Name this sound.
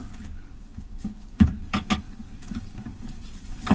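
microwave oven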